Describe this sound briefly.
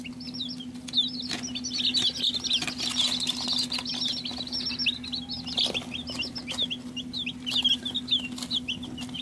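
A brood of two-day-old Icelandic chicks peeping.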